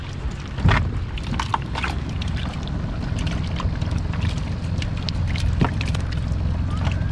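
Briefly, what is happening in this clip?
Water splashing and sloshing as bait fish are handled in a dip net in a water-filled cooler.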